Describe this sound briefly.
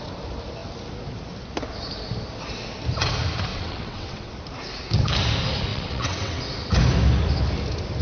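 A barefoot karateka performing a Shotokan kata on a wooden sports-hall floor: sudden thuds and snaps of stamping feet and a cracking gi on each technique, about five in all, ringing in the large hall.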